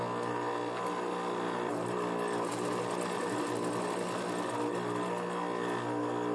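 Juki industrial sewing machine running as it stitches fabric, its motor humming steadily, with a quicker rattling run of stitches about three seconds in.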